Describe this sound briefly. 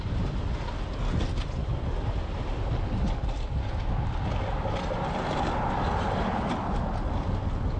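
Wind buffeting the microphone of a bicycle-mounted GoPro Hero 9 as it rides along, a steady low rumble.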